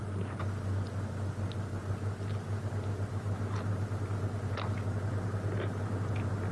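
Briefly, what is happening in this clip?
Steady low drone of a moving car, heard from inside the cabin, with a few faint short clicks and crunches as a hot chili pepper is bitten and chewed.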